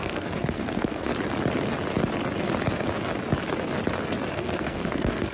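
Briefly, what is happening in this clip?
Steady rain falling.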